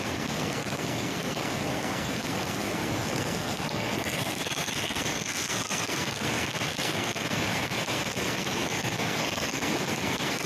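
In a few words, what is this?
rain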